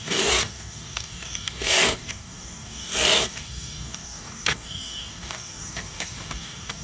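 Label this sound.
chain file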